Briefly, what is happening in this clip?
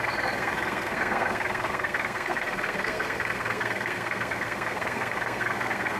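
Safari vehicle's engine running steadily with a low hum, a few faint high bird chirps over it.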